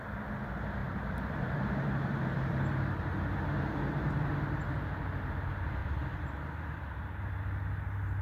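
A steady low engine hum under a rushing noise, starting suddenly and growing louder over the first few seconds before holding level.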